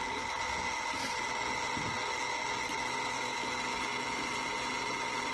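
Small electric draught fan on top of a live-steam model boiler's chimney, running with a steady whine to draw the fire while steam is raised.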